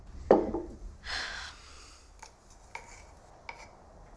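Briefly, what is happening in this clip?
Small shells tapping and clicking on a tray as they are picked at and placed with a fine tool: scattered light ticks.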